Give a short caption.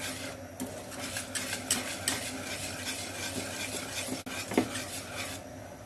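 A wire whisk stirs a thickening milk, flour and cheese sauce in a metal pan, scraping steadily.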